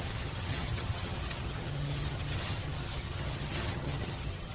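Heavy rain mixed with pea-sized hail pelting the roof and windshield of a moving car, heard from inside the cabin as a dense, steady patter over a low rumble of road and wind.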